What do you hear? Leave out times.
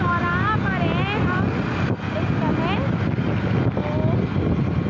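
Wind buffeting the microphone and steady road and traffic noise while moving along a road in the open, with short high chirping calls over it throughout.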